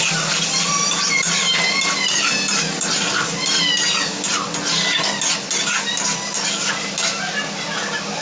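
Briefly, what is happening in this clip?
A spatula stirring and scraping crumbly paneer bhurji around a kadai, giving a quick irregular run of clicks and knocks against the pan.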